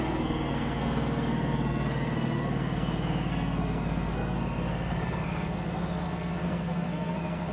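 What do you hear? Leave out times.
Samsung eco bubble 7 kg front-loading washing machine on a high-speed spin, running loud with a steady low hum.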